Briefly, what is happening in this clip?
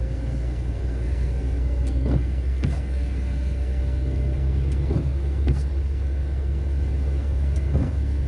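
Car driving on a rain-soaked road, heard from inside the cabin: a steady low rumble of engine and tyres on wet asphalt, with irregular sharp ticks of rain on the windscreen.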